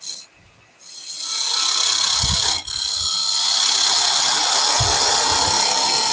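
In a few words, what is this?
wood lathe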